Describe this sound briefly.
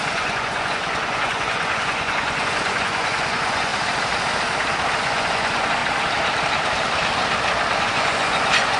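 CC 201 (GE U18C) diesel-electric locomotive running as it draws slowly nearer, its engine growing steadily louder.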